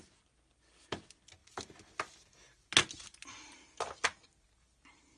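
Wooden hand-screw clamps being taken off a 3D-printed plastic mold and set down on a workbench: a string of wooden knocks and clacks, the loudest about two and a half seconds in.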